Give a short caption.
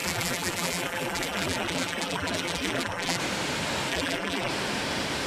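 Gjárfoss waterfall pouring into its plunge pool: a steady, even rushing of falling water.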